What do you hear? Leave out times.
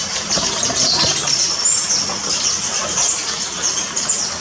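Wild birds chirping and calling, many short high-pitched notes overlapping over a steady background hiss of forest ambience.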